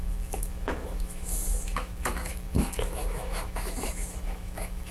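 Gloved hands handling a cardboard model rocket and a paper towel while gluing: scattered light clicks and taps, one sharper knock about two and a half seconds in, and brief paper rustling around one and a half and three and a half seconds in.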